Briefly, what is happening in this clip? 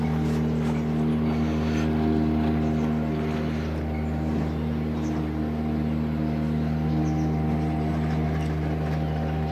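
A steady, unchanging low machine hum made of several held tones.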